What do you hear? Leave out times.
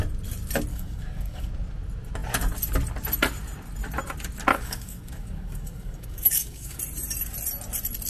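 A bunch of keys jangling, with several sharp clicks as a key is worked in a deadbolt lock and the front door is unlocked and opened, over a steady low rumble.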